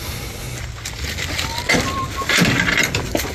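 A few sharp clicks and knocks from the latch and wooden frame of a chicken coop door being opened, starting about halfway through.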